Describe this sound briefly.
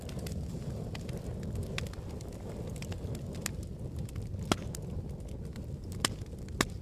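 Wood fire crackling.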